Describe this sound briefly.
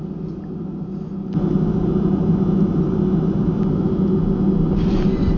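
Soft-shell crab frying in hot oil in a skillet.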